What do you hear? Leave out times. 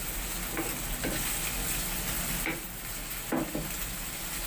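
Sliced beef sizzling as it stir-fries in hot oil in a wok, with a steady hiss throughout. A wooden spatula stirs and scrapes the meat, knocking sharply against the pan now and then.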